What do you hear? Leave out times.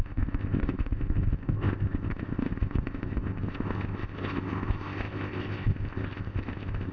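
ATV (quad bike) engine running steadily while riding a rough gravel trail, with frequent small knocks and rattles from the bumpy ride.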